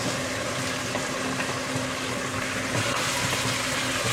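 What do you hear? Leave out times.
Wooden spoon stirring a thick stew in a nonstick pot, knocking and scraping against the pot over a steady sizzle from the cooking food. Sharp knocks are scattered through.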